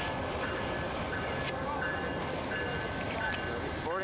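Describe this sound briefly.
A VIA Rail passenger train standing at the platform with its engine and car equipment running in a steady rumble.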